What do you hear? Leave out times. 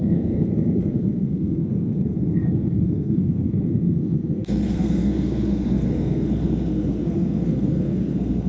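Airliner's jet engines at take-off thrust, heard from inside the cabin: a loud, steady low rumble.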